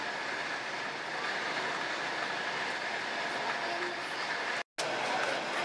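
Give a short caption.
Steady running noise of a moving passenger train, heard from inside the carriage.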